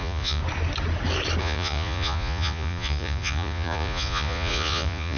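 Close-up eating sounds: chewing a cooked sand lobster, with sharp mouth smacks and crunches coming about two or three a second, over a steady low hum.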